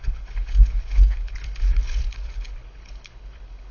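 Downhill mountain bike clattering over rocks: the chain and frame rattle with many sharp metallic clicks, over a low rumble of wind and bumps on the helmet-mounted camera. The rattling is busiest in the first two seconds and eases near the end.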